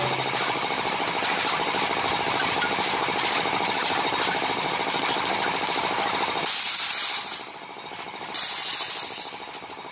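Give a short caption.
A 2013 Komsilaj KM 100 silage baler-wrapper running with a steady rattling clatter as it wraps a round bale in stretch film.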